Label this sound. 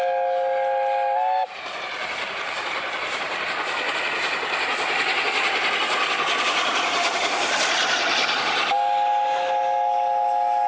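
steam locomotive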